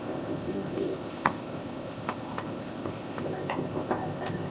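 Chicken and chopped red onion frying in a stainless-steel pan while a wooden spoon stirs them. The spoon gives irregular taps and scrapes against the pan, the sharpest about one and a half seconds in, over a steady sizzle.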